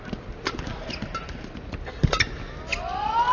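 Badminton rally heard from courtside: scattered sharp racket strikes on the shuttlecock and footwork knocks on the court, with several quick rising shoe squeaks near the end.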